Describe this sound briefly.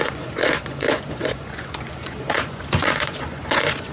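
A block of white chalk being bitten and chewed.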